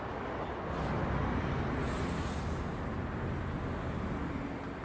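Steady road traffic noise, a rushing haze that swells a little for a couple of seconds about half a second in.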